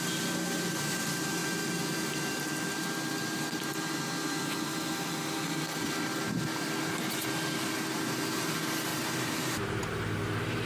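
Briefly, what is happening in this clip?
A steady hum, with a few short, high squeaks from a baby otter.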